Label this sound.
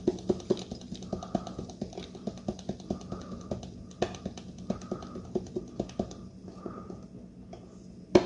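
pellets dropping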